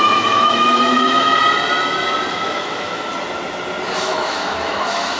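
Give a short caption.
Keio 9000 series electric train pulling away, its traction motors whining and rising steadily in pitch as it gathers speed.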